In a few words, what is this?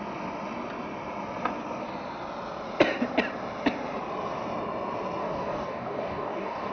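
blowtorch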